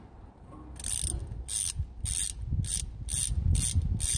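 Hand ratchet wrench with a 9/16 twelve-point socket clicking through quick back-and-forth strokes, about two a second, as a bolt is loosened on a Detroit Diesel 4-53 cylinder head. The strokes start about a second in.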